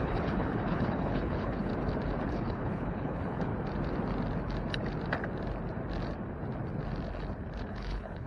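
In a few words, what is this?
wind noise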